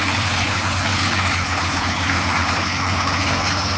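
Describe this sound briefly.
Farm tractor's diesel engine running steadily under load while pulling a field implement.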